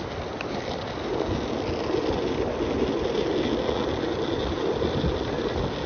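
Longboard wheels rolling on an asphalt path, a steady rumble that grows louder about a second in, with wind on the microphone.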